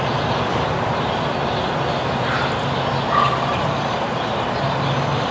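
Front-loader garbage truck's diesel engine running steadily with a low hum while its hydraulic arms lift a loaded dumpster over the cab. A brief high chirp or squeak stands out about three seconds in.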